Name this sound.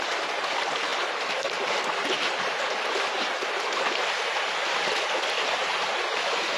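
stream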